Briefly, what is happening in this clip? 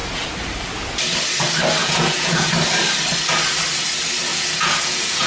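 Clothing rustling and short scraping clicks of hands fumbling with a zipper on the back of a dress.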